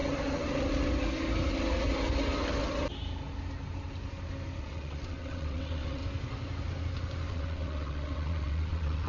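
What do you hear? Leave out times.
Passenger van's engine running steadily.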